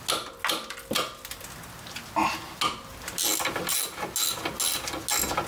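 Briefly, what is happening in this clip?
Socket ratchet clicking as a brake caliper mounting bolt is turned loose.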